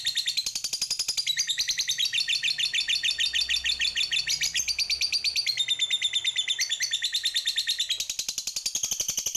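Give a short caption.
A lutino Fischer's lovebird singing 'ngekek': a long, unbroken, very fast high-pitched chattering trill.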